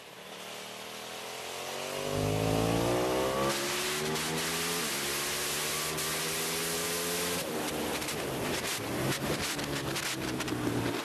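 Aprilia SXV 550 supermoto's V-twin engine accelerating hard, revs climbing steeply, with a quick gear change about four seconds in, then running at high revs until about eight seconds in. The throttle then closes and the note breaks up into an uneven, crackling sound as the bike slows.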